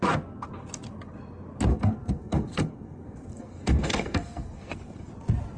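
Irregular knocks and clacks of objects being handled and set down on a desk, in three or four small clusters, the loudest a heavy thump about three and a half seconds in.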